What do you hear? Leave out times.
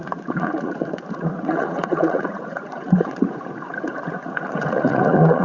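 Underwater sound over a rocky reef: a steady crackling clatter of small rocks rolled across the sea floor by the current and tide.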